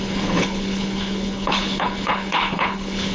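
Kitchen knife cutting soft cooked parsnip on a plastic cutting board: short sharp taps of the blade on the board, about four a second, starting about one and a half seconds in, over a steady low hum.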